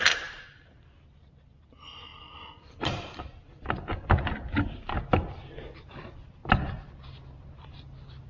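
Metal knocks, clicks and scrapes as the rear extension housing of a Muncie four-speed transmission is worked loose and slid off the case, with a brief ringing tone about two and a half seconds in.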